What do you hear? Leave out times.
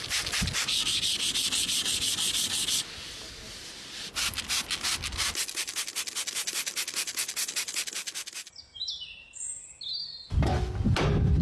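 Stiff brush scrubbing back and forth in quick, even strokes, with short breaks between clips.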